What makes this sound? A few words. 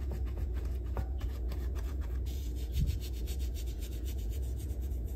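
paper towel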